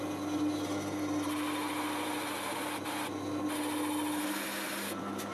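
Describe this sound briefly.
Drill press driving a hole saw through a wooden board: the motor's steady hum under the rasp of the saw teeth cutting wood.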